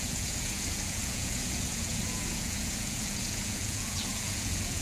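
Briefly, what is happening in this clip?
Water trickling steadily, with a steady high hiss and a low rumble underneath.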